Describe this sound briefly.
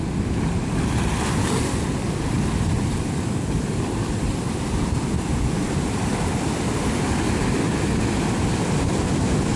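Ocean surf breaking and foaming seawater washing in and out around rocks at the water's edge, a continuous rushing with a heavy low rumble of wind buffeting the microphone.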